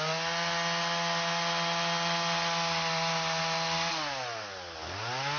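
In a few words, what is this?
chainsaw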